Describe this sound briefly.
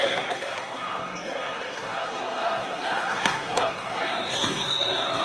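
Volleyball rally in a large, echoing sports hall: sneakers squeaking on the court floor again and again, sharp ball hits, and players and spectators shouting.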